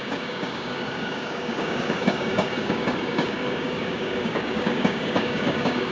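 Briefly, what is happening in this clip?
A train running past on the rails, its wheels clicking over rail joints over a steady running hum.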